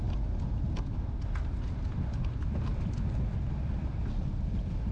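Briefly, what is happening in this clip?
Steady wind rumble on the microphone during a bicycle ride, with scattered light clicks and ticks.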